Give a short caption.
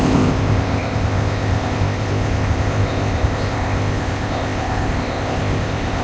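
Steady city traffic noise over a construction site.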